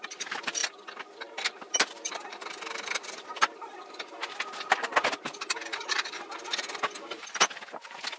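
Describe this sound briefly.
Workshop clicks, knocks and scrapes of hand tools and metal parts as brackets, bolts and covers are taken off a motorcycle, in irregular short strikes.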